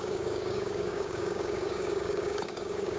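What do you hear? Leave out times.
BMW F800GS parallel-twin motorcycle engine running as the bike rides off and cruises, with wind and road noise.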